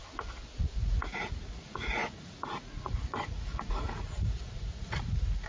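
Chef's knife chopping herbs on a bamboo cutting board: uneven knocks of the blade on the wood, about two a second.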